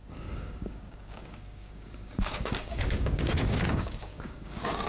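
Paper and packing paper rustling and crinkling as it is handled and pulled from a cardboard box, quiet at first, then a sudden sharp rustle about two and a half seconds in and louder, irregular crinkling after.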